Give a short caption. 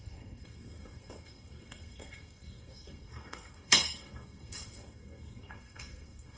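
Metal chopsticks clicking against a stainless-steel serving plate and on food: a few sharp clinks.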